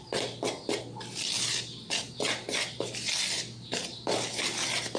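A metal spoon stirring dry flour in a plastic bowl: irregular scrapes and light taps of the spoon against the bowl, a few each second.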